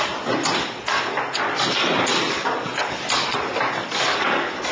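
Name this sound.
chess pieces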